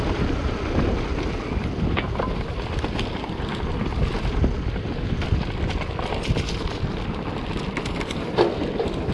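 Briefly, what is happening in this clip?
Mountain bike riding over a stone-paved trail: wind buffeting the camera microphone and the tyres running over the stones, with scattered clicks and rattles from the bike.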